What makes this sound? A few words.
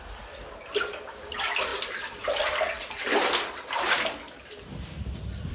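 water splashing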